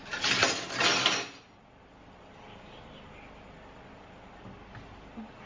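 A short burst of clattering and scraping, about a second and a half long, as a lemon and a stainless-steel flat grater are handled on a plastic cutting board. After it comes steady low room noise.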